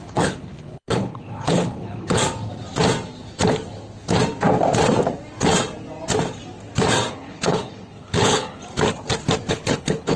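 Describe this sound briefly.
Wooden pestle pounding sliced lemongrass into a paste in a stone mortar.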